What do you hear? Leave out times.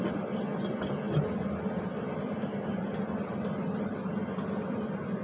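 Steady machine hum, with a few faint metallic clicks as metal slide clips are set into a cytocentrifuge rotor.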